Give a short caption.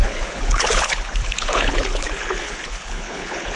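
Water splashing and sloshing in irregular surges, like legs wading through a shallow river.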